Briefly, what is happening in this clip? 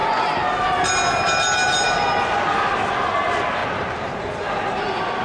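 Shouting voices from around a boxing ring.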